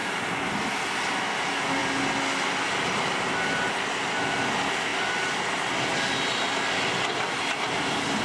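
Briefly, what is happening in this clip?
Heavy construction machinery running steadily: the diesel engines of excavators and road rollers working.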